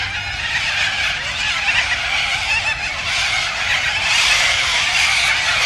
One Tree Hill, South Australia - Early Morning Cacophony